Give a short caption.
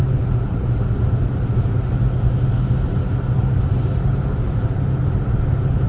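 Car engine running with a steady low rumble, heard from inside the cabin.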